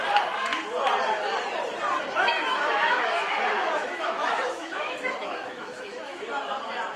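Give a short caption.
Several people talking over one another in indistinct chatter, spectators close to the camera at a rugby league match.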